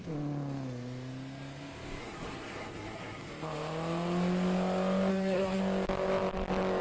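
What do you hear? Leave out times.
Racing engine noise.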